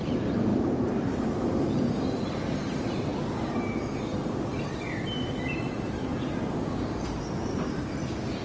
Birds in centre The Hague - Crows and Rose-ringed Parakeets recorded in the centre of The Hague (Den Haag).
Crows and Rose-ringed Parakeets recorded in the centre of The Hague (Den Haag).
Den Haag, The Netherlands, 18 July 2010